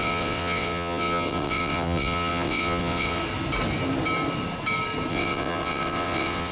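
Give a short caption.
Western Maryland No. 734, a 2-8-0 steam locomotive, hissing steam steadily at slow work.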